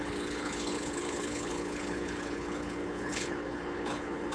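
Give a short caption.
A small wood lathe running with a steady motor hum, spinning a wooden bat blank that runs off-centre and wobbles. A turning tool scrapes and knocks against the wood at irregular moments.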